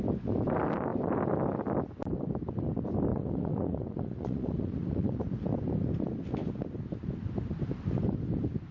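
Wind gusting over the microphone, a rough rumbling rush that is strongest in the first couple of seconds, with a few faint knocks scattered through.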